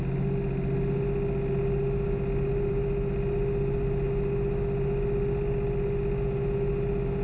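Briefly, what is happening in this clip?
New Holland tractor's diesel engine running steadily under load while tilling, heard from the driver's seat.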